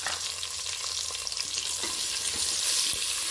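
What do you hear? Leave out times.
Whole small onions (shallots) frying in hot coconut oil in a pressure-cooker pot, a steady loud sizzle.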